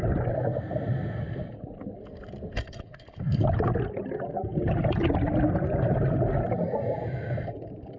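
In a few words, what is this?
air bubbles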